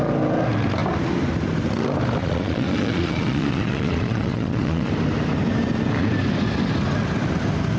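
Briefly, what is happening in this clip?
Many motorcycle engines, a mix of cruisers and sport bikes, running together as a long procession rides past at low speed, in a steady din.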